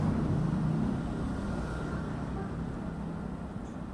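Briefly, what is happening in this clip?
A car passing close by.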